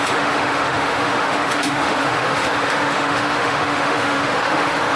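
Steady hiss of a small fan or blower with a low hum, and a few light clicks of handled tools, the loudest about two seconds in.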